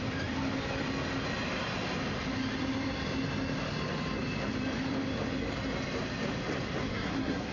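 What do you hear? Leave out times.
Double-stack container cars of a freight train rolling past: a steady, loud rumble of steel wheels on rail with a steady low hum and faint repeated clicks as wheels cross rail joints.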